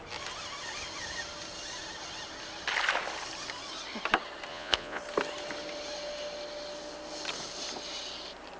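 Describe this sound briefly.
Water sloshing and lapping against a bass boat's hull.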